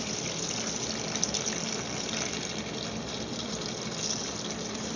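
Lacquer thinner pouring in a steady stream from a metal can into a plastic tub, splashing onto a wooden saw handle as the liquid fills the tub.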